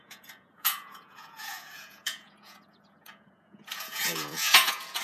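Gas cap coming off a John Deere 110's fuel tank and the filler neck being probed: metal scraping and rubbing with a few sharp clicks, and a loud knock near the end.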